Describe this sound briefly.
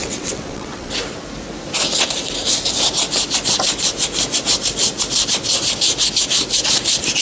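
Abrasive paper rubbed by hand over the nose-pad area of an acetate spectacle frame: faint, quick, even back-and-forth scratching strokes, the hand finishing of the machined bridge.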